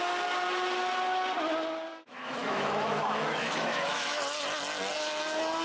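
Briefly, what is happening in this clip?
GTE race car engines at high revs, chiefly the Porsche 911 RSR's flat-six, with the pitch climbing under acceleration and dropping back at each upshift.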